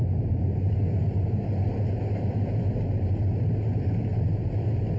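Subway train pulling into an underground station and running along the platform: a steady, loud, deep rumble. It is the vibration the deaf speaker says tells her a train is arriving.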